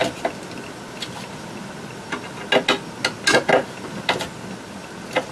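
Hand screwdriver tightening small screws into the quick-release bracket of a metal TV wall-mount arm: irregular sharp clicks and taps, with the loudest cluster about three and a half seconds in.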